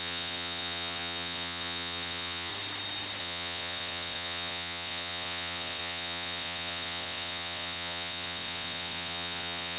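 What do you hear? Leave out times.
Steady, loud roar of a smelting furnace hall, with a low hum underneath and a thin high whine on top.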